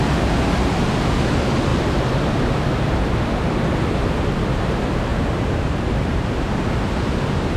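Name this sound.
waterfall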